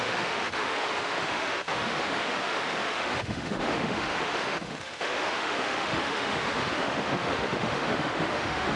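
Wind buffeting the camera microphone, a loud steady rush that dips briefly a few times. Near the end comes a short high-pitched call.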